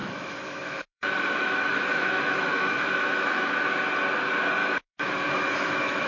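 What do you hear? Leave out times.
Horizontal pneumatic wine press running, a steady mechanical hum and whine, as it discharges pressed grape pomace into a trailer.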